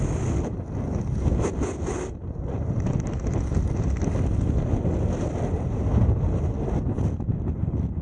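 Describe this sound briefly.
Wind rushing and buffeting over the camera microphone during flight under an open parachute canopy.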